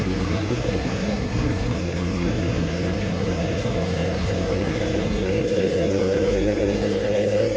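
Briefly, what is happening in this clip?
Porsche 956 Group C race car's twin-turbocharged flat-six at racing speed, heard from inside the cockpit.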